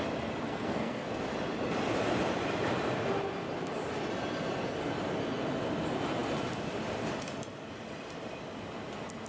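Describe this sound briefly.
Freight train of enclosed autorack cars rolling past at speed: a steady rumble of steel wheels on rail with a rhythmic clickety-clack as the trucks cross the rail joints.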